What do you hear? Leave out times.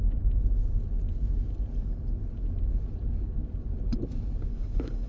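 Car cabin noise while driving on a snow-covered road: a steady low rumble of engine and tyres, with a couple of faint ticks.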